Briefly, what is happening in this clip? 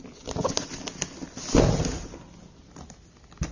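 The zip of a hard-shell backpack's main compartment being pulled open around the bag in several separate rasping pulls, with clicks and fabric rustle from handling the bag in between.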